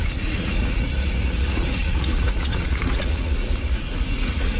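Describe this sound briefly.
Mountain bike riding over a dirt trail, heard from a GoPro: a steady rush of wind on the microphone and the rumble of knobby tyres.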